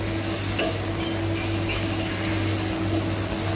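A batter-coated chapati piece shallow-frying in oil on a flat tawa: a steady sizzle, with a low steady hum underneath and a few faint light clicks.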